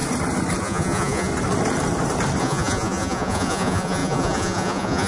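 Steady city street noise with an engine running, a constant rumble with no distinct events.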